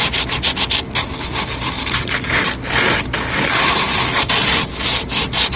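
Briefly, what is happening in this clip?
Wooden sanding block rubbed back and forth over the braces of a guitar top: a faint, repeated scraping. This is the stroke used to relieve the struts a little toward the bridge.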